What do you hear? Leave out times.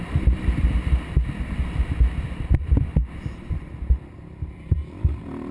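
Motocross bike engine revving up and down as it is ridden around a dirt track.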